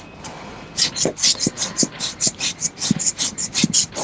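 Quick run of short, breathy puffs of air, about five a second, starting about a second in, blown to push wet alcohol ink across the paper.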